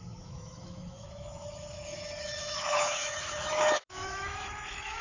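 Model train running along its track: a steady electric-motor whine over a noisy rush of wheels on rails, growing louder toward the middle. It cuts off abruptly about three and a half seconds in, then the same kind of running sound resumes at a slightly lower pitch.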